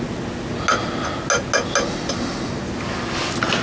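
A wooden stir stick knocking against a small metal can of stain: four short clinks with a faint ring, between about one and two seconds in, over quiet room tone.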